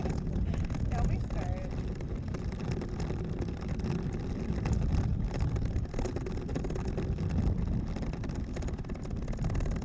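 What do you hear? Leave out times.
Wind rushing and buffeting over the microphone of a camera hanging from a parasail rig high above the sea, a steady low rumble that swells and eases. Faint voices come through now and then.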